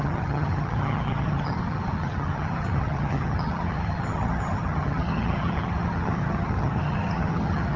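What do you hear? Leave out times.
Road traffic noise.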